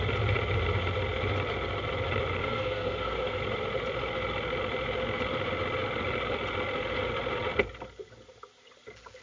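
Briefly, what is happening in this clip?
Powerboat engine running steadily from aboard the boat, a constant drone with a whine above it.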